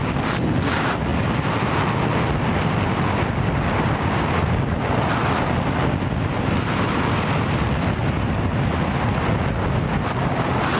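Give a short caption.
Steady rush of airflow over the onboard camera's microphone on a Sky Surfer 2000 mm RC glider gliding with its motor off.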